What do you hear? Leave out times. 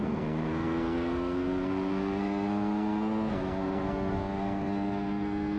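Twin-cylinder racing motorcycle engine at hard throttle, its pitch climbing through the gears with sudden drops at each shift and longer falls as it slows for corners.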